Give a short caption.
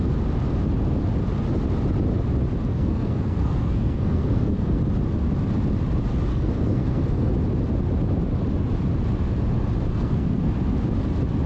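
Steady road and wind noise of a car on the move: an even, deep rumble with a faint whine above it that holds throughout.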